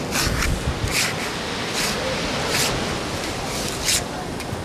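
Plastic sand scoop scraping packed damp sand on the side of a sand castle: a series of short, irregular scrapes.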